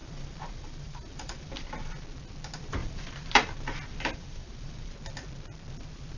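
Computer mouse clicking: scattered soft clicks, a cluster of louder ones about three to four seconds in, over a low steady hum.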